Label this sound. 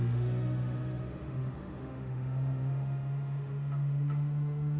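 vehicle engine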